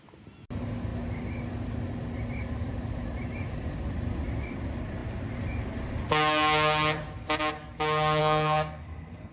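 Decorated Japanese truck (dekotora) running as it drives off a ferry, then sounding its air horn: a long blast about six seconds in, two short toots, and a second blast about a second long.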